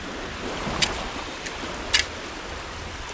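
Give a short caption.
Small waves washing on a sandy Lake Superior beach, with wind on the microphone.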